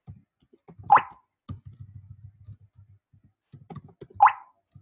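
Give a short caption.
Computer keyboard typing: many light key clicks.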